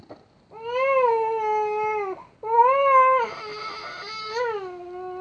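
A baby crying in three long wails with short breaks for breath between them. The middle wail turns rough and strained for about a second.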